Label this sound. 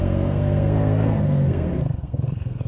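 motorcycle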